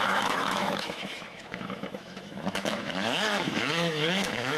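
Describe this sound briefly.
Rally cars at full throttle on a snow stage, several passing one after another: engines revving high and dropping back again and again through gear changes.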